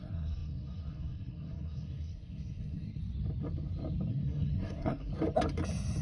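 A clear plastic insect cage being handled: a scatter of soft plastic clicks and rattles from its lid and sides from about three seconds in, the loudest just before the end, then a short scraping of plastic, over steady low background noise.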